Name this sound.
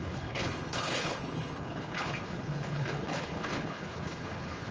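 traffic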